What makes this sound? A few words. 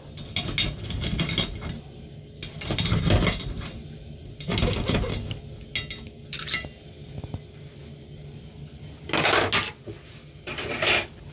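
cutlery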